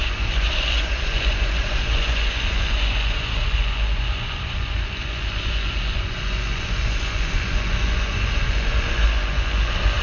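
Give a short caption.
Bajaj Dominar 250's single-cylinder engine running at road speed, its revs climbing as the bike picks up speed, under a heavy low rumble of wind on the microphone.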